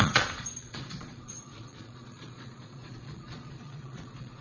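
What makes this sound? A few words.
toy motor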